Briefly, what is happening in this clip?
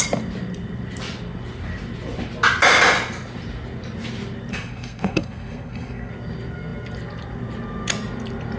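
A utensil knocking and scraping against a plastic tub of rice while seasoned rice and ground meat are mixed together.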